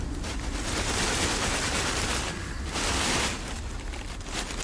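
Rustling and crunching of dry leaves and horseradish stalks as someone steps and works among them, uneven and swelling in patches, with one sharp click near the end.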